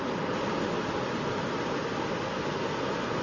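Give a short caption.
Ocean surf breaking and washing over rocks: a steady rush of white water that swells now and then as waves come in.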